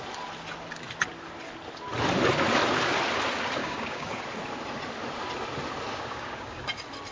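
Seawater surging in among shoreline rocks: a sudden rush of water about two seconds in that slowly dies away. Before it come a few light clicks of an iron blade working against oyster shell.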